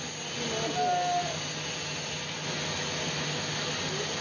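Steady loud hiss with a low hum underneath, like machinery or a blower running. It does not change when the welding arc is struck on the pipe joint.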